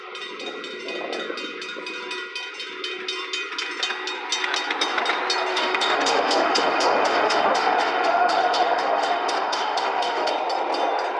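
Ride-on miniature railway train running along its narrow-gauge track, the wheels giving a rapid, even clicking over the rails under a running rumble that grows louder a few seconds in and eases near the end.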